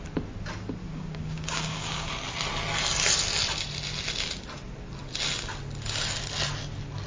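Rotary cutter rolling through layers of rayon fabric on a cutting mat, a crunchy, crinkly cutting sound in two strokes: a longer one from about one and a half seconds in and a shorter one just after the middle.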